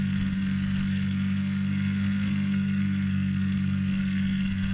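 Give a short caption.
Suzuki SV650 race bike's V-twin engine under hard riding, heard onboard.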